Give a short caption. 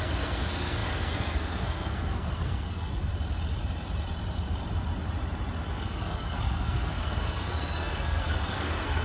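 Heavy diesel engines running steadily.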